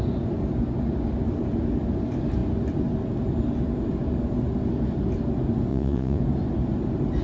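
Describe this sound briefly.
Sydney Trains Waratah Series 2 (B-set) electric train heard from inside the carriage while running between stations: a steady low rumble.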